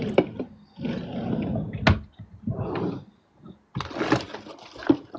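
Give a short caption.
Things being moved around while someone hunts for a book.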